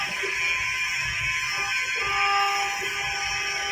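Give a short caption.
STYLECNC STM1325 CNC wood router's spindle whining steadily as the bit carves a 3D relief into a wooden panel.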